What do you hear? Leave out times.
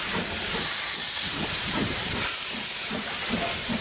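Beyer Peacock 2-4-0 narrow-gauge steam tank engine pulling away with its train, its cylinder exhaust and open drain cocks giving a repeated hissing of steam.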